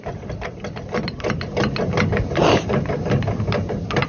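Trailer tongue jack being hand-cranked to raise the trailer tongue: a steady run of quick mechanical clicks from the jack's gears.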